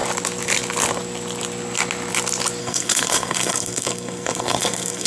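Blu-ray packaging being handled and unwrapped: plastic wrap and slipcover crinkling and crackling in irregular snaps.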